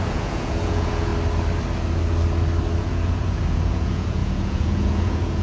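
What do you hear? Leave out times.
A motor running steadily.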